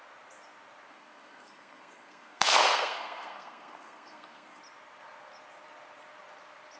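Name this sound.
pistol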